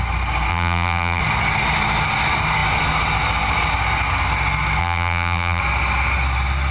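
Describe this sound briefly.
Sandrail's engine running steadily while driving, with wind and road noise.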